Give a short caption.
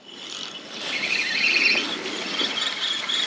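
Spinning reel being cranked to retrieve line.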